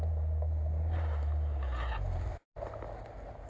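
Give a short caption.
Range Rover SUV's engine running as it drives on a dirt track, revving up in several short pulls over a steady low rumble.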